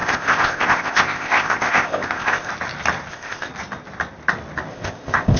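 Audience applauding, a patter of separate hand claps several a second that dies away near the end.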